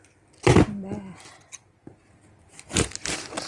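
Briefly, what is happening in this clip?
Packing tape and cardboard of a shipping carton being cut with scissors and torn open by hand.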